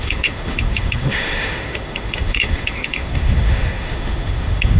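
Outdoor handling noise as binding rods are gathered and moved at a laid hedge: a string of sharp, irregular clicks and a short rustle over a low rumble that grows louder near the end.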